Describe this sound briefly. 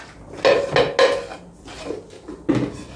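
Plastic food-storage containers and kitchenware being handled and set down on a table: a series of knocks and clicks.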